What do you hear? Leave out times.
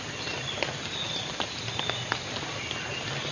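Tropical forest ambience: many small bird chirps higher up.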